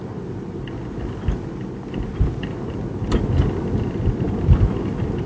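Low road and tyre rumble inside the cabin of a Tesla driving on town streets, with a few brief low thumps and a light click about halfway through.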